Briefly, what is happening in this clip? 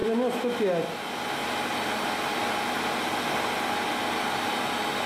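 Steady whirring drone of workshop machinery running.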